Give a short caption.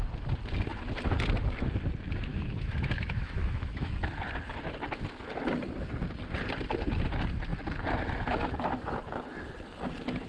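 Wind buffeting the microphone of a mountain bike descending a steep trail at speed, over a constant clatter of knocks and rattles from the tyres and bike running over rough dirt and rocks.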